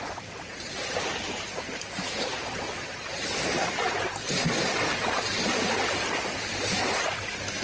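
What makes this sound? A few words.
lake waves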